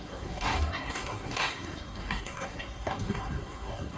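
American bully dog chewing raw chicken and fish, with a handful of short chewing clicks and smacks at irregular intervals.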